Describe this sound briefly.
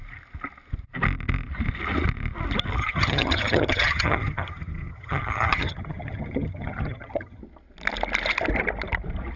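Sea water rushing and splashing around a surfboard, heard through a board-mounted GoPro camera, with a rumble of wind and water on the microphone.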